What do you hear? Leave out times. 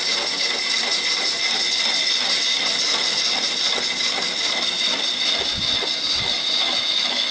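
Turning tool cutting into a large log spinning on a wood lathe: a continuous scraping hiss of shavings peeling off, with a steady high whine underneath.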